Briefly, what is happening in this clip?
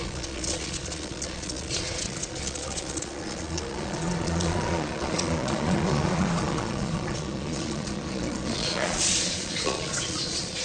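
Aquarium filter outflow pouring into the tank water, a steady splashing and bubbling over a faint steady hum, with a few brief clicks.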